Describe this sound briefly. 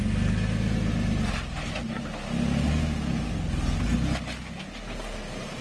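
Toyota Tacoma pickup's engine running at low revs while rock crawling, its pitch rising and falling with the throttle.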